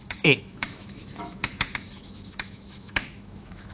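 Chalk writing on a blackboard: a string of short, sharp taps and scrapes as a line of text is written, most of them in the first two seconds.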